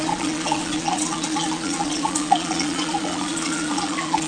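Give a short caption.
Aquarium water dripping and bubbling in small irregular pops, over a steady low hum.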